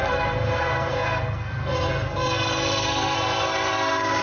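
Freight locomotive's multi-chime air horn sounding one long, loud blast over the low rumble of the train, with some of its lower notes dropping out briefly about two seconds in. Near the end the horn's pitch starts to fall.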